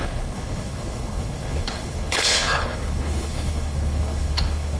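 Three sharp single clicks about two and a half seconds apart, each with a faint tick just before it, typical of a click-type torque wrench breaking over as the valve cover bolts on a Subaru EJ20 engine are brought to torque. A low steady hum runs underneath.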